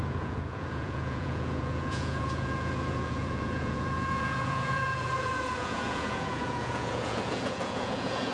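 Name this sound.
freight train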